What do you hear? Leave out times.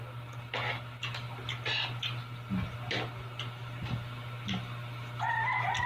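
Scattered clicks and smacks of people eating by hand.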